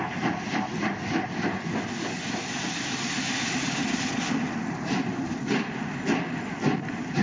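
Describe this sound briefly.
Steam train running.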